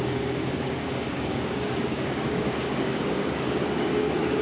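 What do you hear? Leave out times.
Asphalt distributor truck's engine running steadily.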